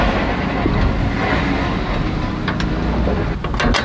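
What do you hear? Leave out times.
Toyota forklift's engine running with a steady low rumble.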